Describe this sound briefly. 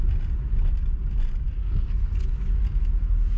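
Steady low rumble of a 2001 Honda Civic's engine and tyres, heard from inside the cabin as the car is driven slowly.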